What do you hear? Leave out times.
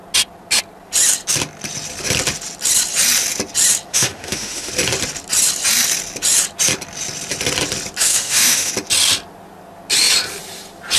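Arduino-driven Rubik's cube solving robot at work.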